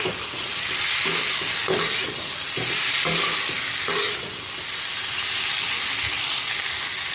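Potatoes and capsicum frying with a steady sizzle in a metal kadai while a metal spatula stirs and scrapes through them, with a few sharp clinks of the spatula against the pan.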